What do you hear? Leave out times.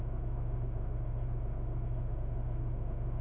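Isuzu Erga city bus's four-cylinder diesel engine idling steadily, heard from inside the cabin.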